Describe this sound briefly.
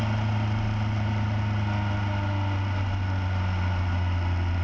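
Motorcycle engine running, heard from the bike it is mounted on.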